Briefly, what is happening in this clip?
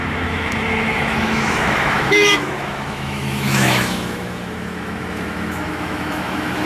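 Highway traffic passing close by: cars and long-distance sleeper coaches going by at speed, their engine and tyre noise swelling and fading with each pass.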